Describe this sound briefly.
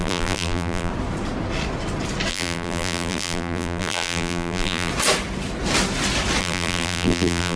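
Hands working open a cardboard product box.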